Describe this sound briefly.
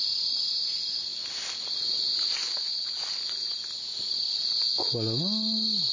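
Steady, high-pitched chorus of night insects trilling without a break.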